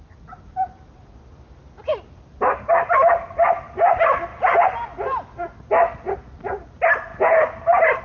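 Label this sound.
dog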